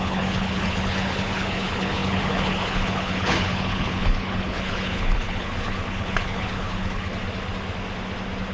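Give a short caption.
A vehicle engine idling with a steady low hum.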